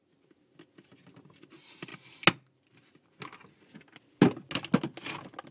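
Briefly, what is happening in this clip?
A clear plastic storage box being handled and set down: a handful of sharp clicks and knocks of hard plastic, with short rustles between them.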